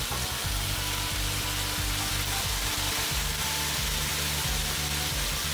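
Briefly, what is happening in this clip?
Garlic and onion sizzling in hot oil in a stainless steel pot, with a wooden spatula stirring and clicking against the pot.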